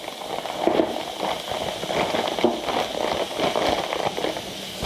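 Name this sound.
frying food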